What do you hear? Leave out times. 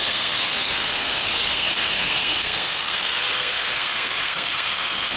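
Angle grinder with a cutoff wheel cutting a glob of weld off a VW front spindle, a loud steady hiss of wheel on metal.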